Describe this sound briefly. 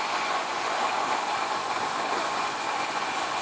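Skis sliding over packed snow on a groomed run, a steady scraping hiss that barely changes.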